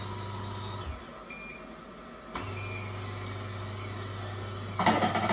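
Angel twin-gear juicer's motor running with a steady low hum. About a second in the hum stops, a short beep sounds, and about a second and a half later the motor starts again with another beep, as the juicer is switched between forward and reverse to clear its gears. Near the end, louder irregular noises start over the hum.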